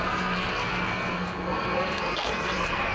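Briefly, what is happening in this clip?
Fire engine idling in the street below, a steady low engine hum with no siren.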